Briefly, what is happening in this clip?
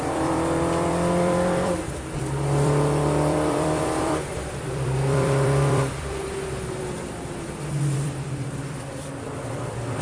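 In-cabin sound of a MINI John Cooper Works GP2's turbocharged four-cylinder engine at full race pace. Its pitch climbs through each gear, drops at each shift, and falls away under braking for corners.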